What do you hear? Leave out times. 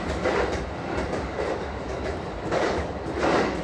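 Electric train running over a steel truss bridge, heard from inside the car behind the cab: wheels clack over rail joints again and again over a steady rumble.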